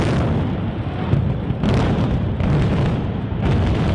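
Explosive demolition of a large concrete office building: sharp blasts, the first and loudest at the very start and more about one and two seconds in, within a continuous heavy rumble.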